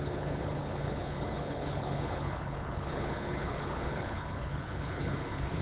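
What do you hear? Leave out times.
Steady engine drone of a remote-controlled slope mower working across a roadside verge, mixed with road traffic.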